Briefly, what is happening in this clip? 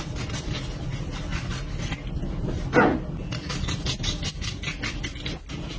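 Knife cutting and scraping through raw salmon on a plastic cutting board: a run of short scrapes and taps.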